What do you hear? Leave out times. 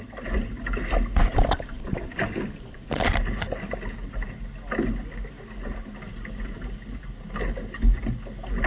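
Water slapping and rushing against a small boat's hull in choppy water, with a steady low rumble and irregular knocks and thumps.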